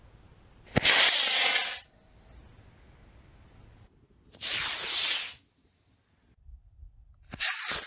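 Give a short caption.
Quest Q-Jet D16-4 composite model rocket motor (Black Max black-smoke propellant) firing at lift-off.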